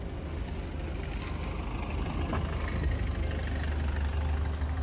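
Low, steady rumble of an engine running, swelling a little in the middle.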